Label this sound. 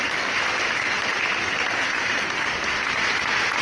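applause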